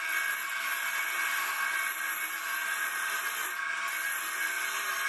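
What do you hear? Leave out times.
Homemade wood copy lathe running, its cutting head shaving the spinning wooden workpiece: a steady machine whine over the hiss of wood being cut.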